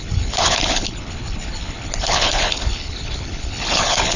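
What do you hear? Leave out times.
Insects trilling steadily at a high pitch.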